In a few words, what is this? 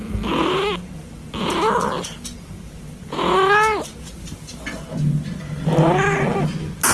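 kitten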